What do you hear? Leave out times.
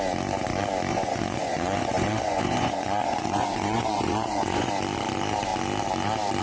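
Two-stroke petrol chainsaw under load, ripping lengthwise along a log.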